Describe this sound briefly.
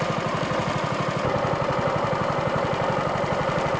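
Small gas engine of a boat's mud motor running steadily, with an even, rapid firing beat.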